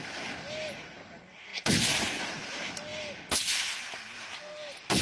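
Three shots from scoped precision rifles, about a second and a half apart, each trailing off in echo; the fading tail of a shot fired just before is heard at the start.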